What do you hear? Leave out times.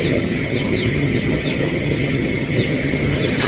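A steady high-pitched chorus of night insects over low rustling and handling noise.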